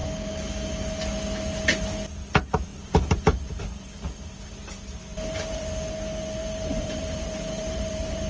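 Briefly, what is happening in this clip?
Aircraft cabin noise: a steady low rumble with a constant hum.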